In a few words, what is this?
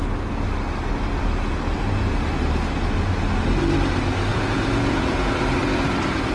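car engine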